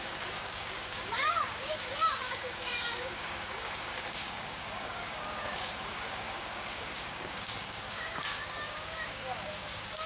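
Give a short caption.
Wood fire crackling, with irregular sharp pops and faint voices now and then.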